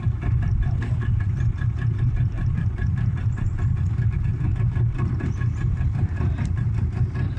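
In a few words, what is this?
outboard motor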